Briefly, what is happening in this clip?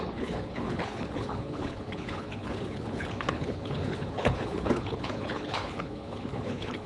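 Spiral dough mixer running, its hook kneading a full bowl of bread dough: a steady machine hum with irregular knocks and clicks.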